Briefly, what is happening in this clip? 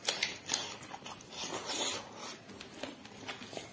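A person chewing and biting food, with irregular wet clicks and crunches.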